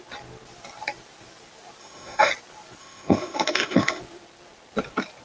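Mourning dove pecking at seed and peanuts on a feeder tray: faint, sharp bill taps and clicks, a quick cluster of them about halfway through and a few more near the end.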